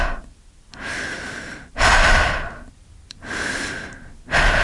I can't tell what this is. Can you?
First, heavy breath, then cries of suffering.
Woman in pain.
Recorded with my AT-2035 and my Tascam.
September 2022